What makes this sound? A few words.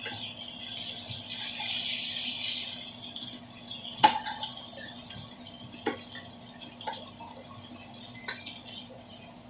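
tongs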